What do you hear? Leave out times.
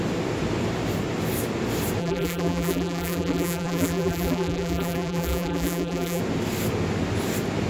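Wood lathe running steadily while a cloth pad rubs finish into the inside of a spinning plum-wood bowl.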